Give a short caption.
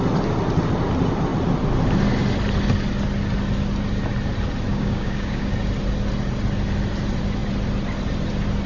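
Car running along a road, heard from inside the cabin: steady low engine and tyre rumble.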